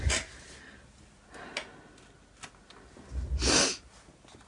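A person breathing out in two short puffs, one at the start and one about three and a half seconds in, with a few faint clicks between.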